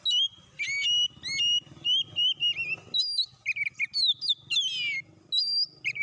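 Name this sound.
magpie-robin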